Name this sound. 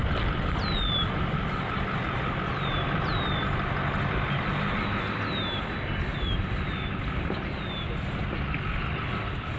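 birds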